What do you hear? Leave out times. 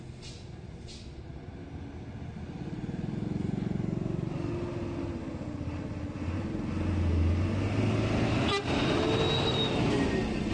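Heavy truck diesel engines labouring on a steep climb.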